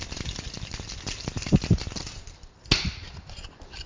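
Two-piece stainless steel Boston shaker shaken hard without ice in the dry shake of a pisco sour. The liquid egg-white mix sloshes and the strainer spring rattles inside, whipping the mix into froth. One sharp knock comes about three seconds in.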